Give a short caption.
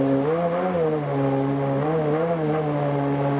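Tohatsu M50D2S two-stroke outboard driving a water-jet unit, running steadily under load as the boat climbs upstream through shallow riffles. Its pitch rises and drops back briefly several times.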